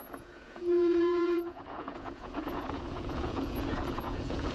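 Mountain bike brakes squealing: one loud, steady, horn-like squeal lasting just under a second, about a second in. Under it, the rattle and rumble of the bike rolling over a rough dirt trail runs on.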